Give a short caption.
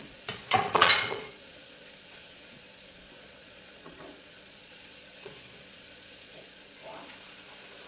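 Kitchen utensils and cookware being handled on a counter. A few light knocks come early.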